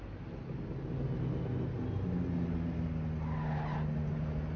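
A car engine running, a steady low hum over a rumble, growing louder about two seconds in.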